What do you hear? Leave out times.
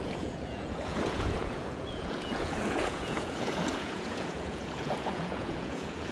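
River water washing and lapping at a sandy bank, with wind on the microphone.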